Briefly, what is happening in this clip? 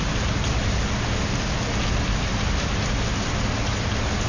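Steady rain falling on wet city pavement, recorded binaurally.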